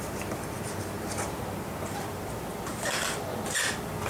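Paper leaflets and plastic wrapping rustling as they are handled, with short crinkles about two and a half seconds in and a sharper, louder one a moment later.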